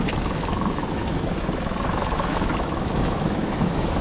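Boat motor running with a steady rumble, mixed with wind and water noise.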